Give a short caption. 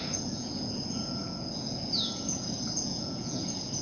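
Tropical outdoor chorus.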